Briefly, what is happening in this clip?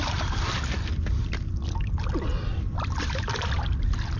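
Water splashing and trickling around a small fishing boat at sea, in irregular splashes over a steady low rumble.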